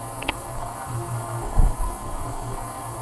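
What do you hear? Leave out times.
Steady hiss and low hum of a webcam microphone, broken by a few dull low thumps as the handheld iPod Touch is handled and tapped.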